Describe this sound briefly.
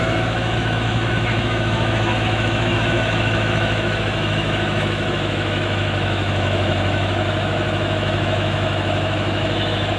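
Diesel engine of a Chiến Thắng light truck running steadily under heavy load as it crawls up a steep dirt slope carrying a long load of acacia poles.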